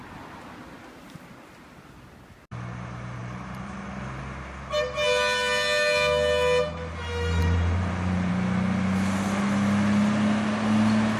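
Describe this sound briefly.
Sri Lanka Railways rail bus.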